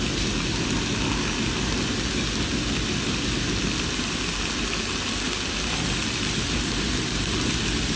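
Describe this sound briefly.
Steady low hiss with a faint hum: salmon and vegetables beginning to sizzle in a Saladmaster stainless-steel pot.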